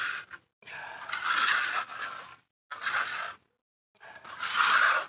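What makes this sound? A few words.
trowel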